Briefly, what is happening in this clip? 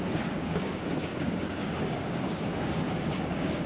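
A freight train of PCA cement tank wagons rolling past close by, its wheels clattering steadily over the track.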